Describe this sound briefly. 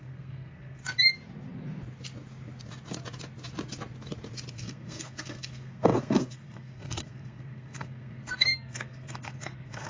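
Scattered knocks, clicks and light scrapes of an air fryer basket being handled and dough rings set into it, over a steady low hum.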